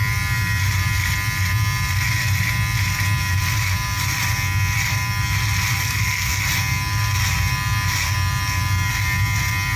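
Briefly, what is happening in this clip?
Cordless hair trimmer (edger) buzzing steadily while it trims a beard and neckline.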